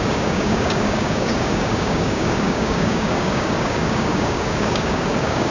short thunderstorm with heavy rain
the city, the country & me: july 1, 2011
Workum, The Netherlands, 1 July